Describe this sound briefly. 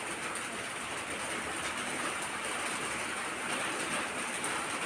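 Floodwater rushing down a street in a fast, muddy torrent: a loud, steady, even rush of water.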